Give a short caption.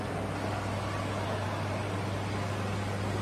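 Steady low hum over an even hiss: the room tone of a large hall, with no clear single event.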